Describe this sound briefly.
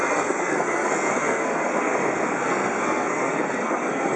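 Twin turbofan jet engines of a Boeing 767-200ER during its landing rollout.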